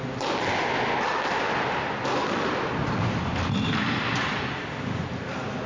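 Squash ball being hit by rackets and striking the court walls: sharp, echoing knocks at uneven spacing, less than a second to about a second apart.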